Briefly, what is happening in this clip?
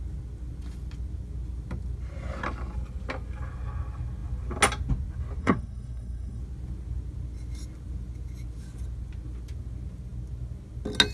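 Handling noises of a cylinder phonograph and its record.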